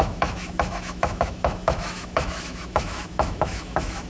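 Chalk writing on a blackboard: a quick, irregular run of sharp taps and short scrapes, about three or four a second, as a line of code is written out.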